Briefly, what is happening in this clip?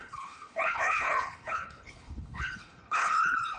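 American bully dogs whining and yipping.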